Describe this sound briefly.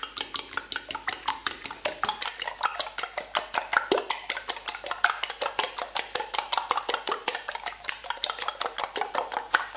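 Metal fork whisking raw eggs in a glass bowl.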